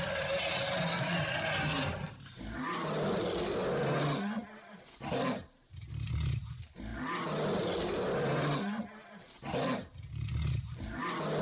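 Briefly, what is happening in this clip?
Lion roaring over and over, a series of long, loud roars broken by short pauses.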